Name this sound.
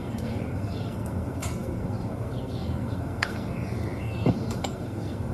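cutlery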